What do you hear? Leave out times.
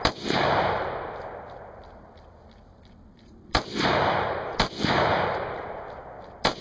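AR-15 rifle firing six shots in three pairs.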